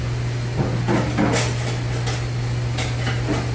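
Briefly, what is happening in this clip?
Steady low hum of kitchen ventilation under scattered knocks and clatter of kitchenware.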